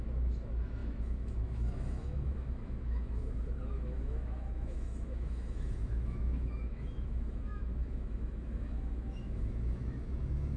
Pingxi District, New Taipei City - Inside the train